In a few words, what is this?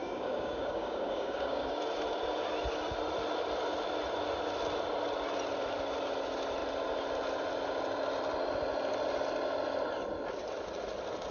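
RC bulldozer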